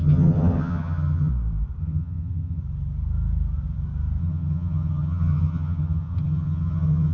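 BMW 635CSi's straight-six engine heard through a custom stainless steel exhaust: one quick rev that rises and falls about half a second in, then a steady idle with two small throttle blips later on.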